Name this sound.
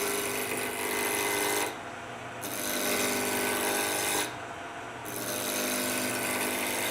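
wood lathe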